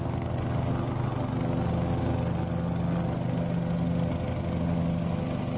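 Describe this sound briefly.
John Deere Hydro 165 riding lawn mower running steadily as it drives and mows across grass, its engine note even throughout.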